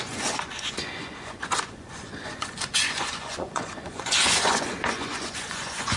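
Pages of a K-pop album photobook being turned by hand: soft paper rustles and swishes, the loudest page flip about four seconds in.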